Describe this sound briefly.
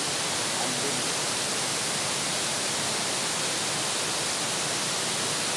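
Waterfall's steady rushing roar of falling water, an even hiss that holds unchanged throughout.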